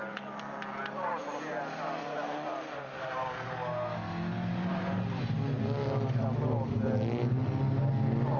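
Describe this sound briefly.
Several folkrace cars' engines revving hard as they race on a dirt track, pitches rising and falling with throttle and gear changes.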